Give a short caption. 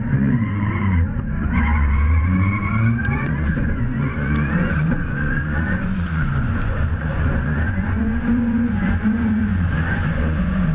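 Toyota AE86 drift car's engine at full throttle, pitch rising and falling over and over as the car drifts, with tyres squealing.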